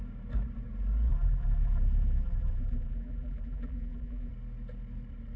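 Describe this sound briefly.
Motorcycle riding on the road, heavy wind buffeting on the microphone over the engine.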